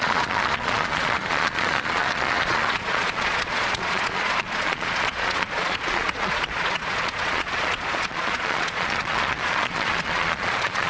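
Football stadium crowd clapping in unison in a steady rhythm from the stands.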